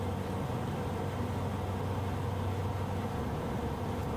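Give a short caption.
Pratt & Whitney PT6A turboprop engine and propeller of a Cessna Grand Caravan amphibious floatplane, a steady, unchanging drone heard from inside the cockpit, on approach low over the water.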